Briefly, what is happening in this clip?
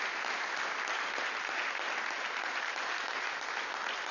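Audience applauding, many hands clapping steadily.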